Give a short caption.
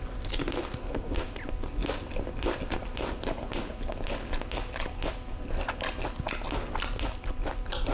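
Close-miked biting and chewing of a crisp fried pani puri shell.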